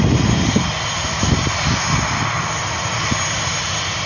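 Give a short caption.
Airbus A320-family jet airliner taxiing with its turbofan engines running.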